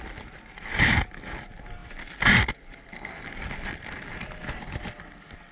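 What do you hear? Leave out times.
Footsteps and the rustle of clothing and gear as a player moves through woodland undergrowth.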